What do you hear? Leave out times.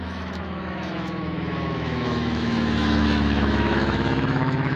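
Two light propeller aircraft fly low overhead one after the other. Each engine drone swells as it approaches, drops in pitch as it passes and fades away.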